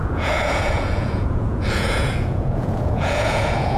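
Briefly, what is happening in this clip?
Wim Hof power breathing.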